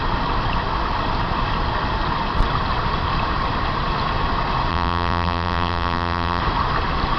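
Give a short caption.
Shallow stream running steadily over stones, a constant even rush of water with no change in level.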